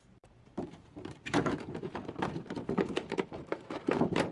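Clear plastic packaging crinkling and crackling as hands handle a boxed figure in its plastic wrapping: a few light clicks at first, then dense crinkling from about one and a half seconds in.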